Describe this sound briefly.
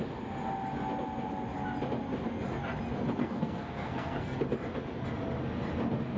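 E501-series electric train heard inside the carriage, running with steady wheel-on-rail noise and occasional rail-joint clicks.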